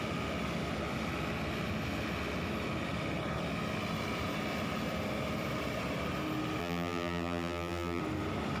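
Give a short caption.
Diesel engine and hydraulics of a Kobelco crawler excavator running steadily while it works in deep mud.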